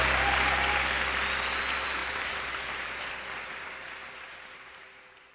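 Crowd applauding, fading out steadily to silence.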